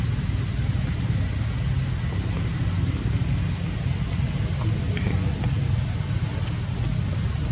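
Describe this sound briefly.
Steady outdoor background.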